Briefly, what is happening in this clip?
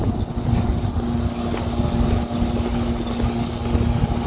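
Outdoor street sound: wind buffeting the microphone over a low traffic rumble.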